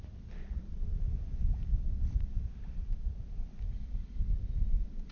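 Wind buffeting the camera microphone: a low, uneven rumble that rises and falls, with a few faint ticks.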